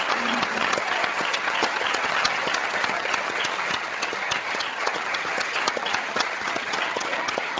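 Applause from an audience: dense, steady clapping, easing off slightly toward the end.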